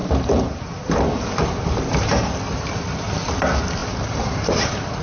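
Wooden spatula stirring and scraping a thick masala paste in a nonstick pan, with a light sizzle and a few short knocks of the spatula against the pan. The ground coconut-spice paste is being fried to cook off its raw smell.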